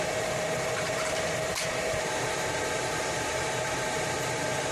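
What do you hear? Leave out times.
Steady machine-like whooshing noise, fan-like, with faint steady hum tones that shift in pitch a couple of times.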